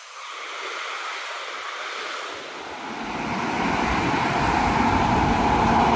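Steady hiss of highway traffic, then from about halfway a low-flying jet airliner on landing approach comes in, its engine rumble and whine growing loud towards the end.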